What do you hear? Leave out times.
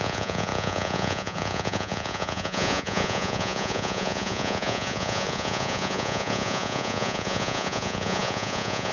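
Top Fuel nitro drag motorcycle engine idling loud and steady.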